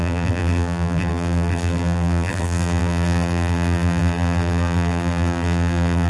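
Steady low rumble of a distant Airbus A380's jet engines in flight, with a few faint ticks in the first few seconds and a thin high whine in the second half.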